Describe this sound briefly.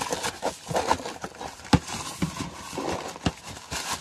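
Cardboard box being opened by hand, with irregular knocks, scrapes and taps as the flap is opened and the box is handled, and rustling as the wrapping inside is pulled out.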